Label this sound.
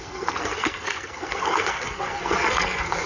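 water splashing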